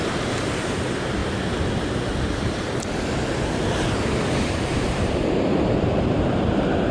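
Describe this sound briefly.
Ocean surf breaking and washing over rock ledges.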